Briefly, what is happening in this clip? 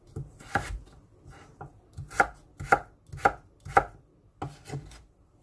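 Chef's knife dicing a carrot on a wooden cutting board.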